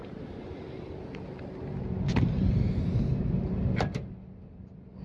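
Footsteps crunching on rooftop gravel over a steady low mechanical hum, with a few sharp clicks around the middle.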